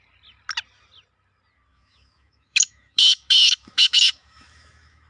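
Male black francolin calling: a run of five loud, harsh notes starting about two and a half seconds in and lasting about a second and a half. Before it, faint chirps of small birds.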